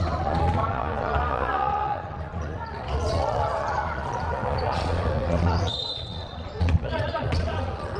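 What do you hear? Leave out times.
Basketball game sounds in a reverberant sports hall: a basketball bouncing on the hardwood court as it is dribbled, under the voices of players and spectators calling out. Two brief high squeaks or whistles are heard.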